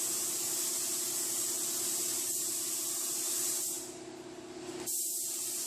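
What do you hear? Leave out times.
Gravity-feed automotive paint spray gun hissing steadily as compressed air atomises clear coat onto a car hood.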